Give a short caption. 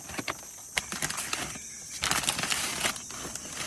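A steady, high-pitched insect chorus of tropical forest.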